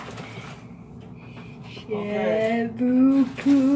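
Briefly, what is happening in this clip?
A voice humming.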